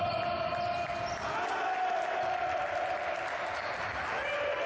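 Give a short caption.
Basketball game on a hardwood gym court: the ball bouncing as players dribble, with voices of players and coaches calling out, echoing in the large hall.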